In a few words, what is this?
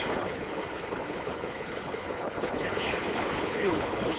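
aircraft engine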